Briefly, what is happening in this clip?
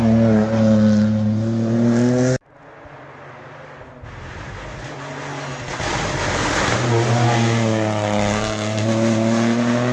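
Rally cars' engines revving hard through the gears as they pass, the pitch dropping and climbing again with each lift and acceleration.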